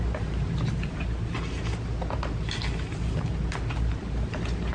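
Photocards being slid into the pockets of clear plastic binder sleeves: soft plastic rustling with scattered light clicks and taps, and a sharper click near the end.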